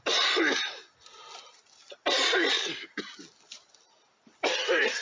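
A person coughing three times, about two seconds apart.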